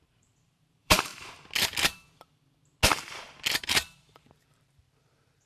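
Two shots from a pump-action shotgun firing less-lethal hydrokinetic water-shot shells, about two seconds apart. Each shot is followed by a double clack as the pump action is cycled.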